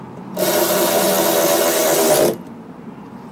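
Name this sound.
impact gun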